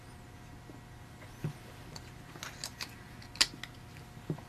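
Scattered light clicks and taps of small plastic parts and tools being handled on a silicone work mat: 3D-printed motor mounts and yellow TT gear motors being set down and picked up. The sharpest click comes a little before three and a half seconds in.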